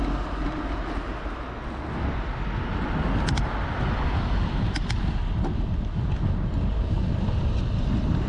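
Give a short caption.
Wind and road noise on a moving action camera's microphone.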